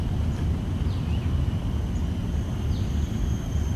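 Outdoor background noise: a steady low rumble, with a faint steady high tone and a few short falling chirps spaced a second or more apart.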